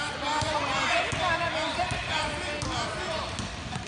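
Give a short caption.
Basketballs bouncing on a hardwood gym floor, many sharp bounces through the whole stretch, over a steady background of many people's voices.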